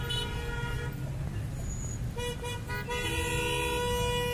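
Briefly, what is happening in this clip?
Car horns honking in stalled traffic.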